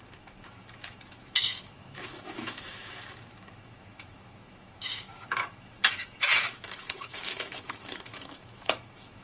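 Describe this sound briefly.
A spoon and a metal tea canister being handled while dry tea leaves are spooned into plastic cups: scattered clinks, scrapes and rustles.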